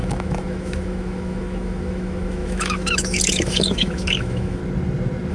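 Steady low electrical hum of a room, with a sharp knock just after the start. About two and a half seconds in comes a run of high squeaks and chirps that lasts a second or two.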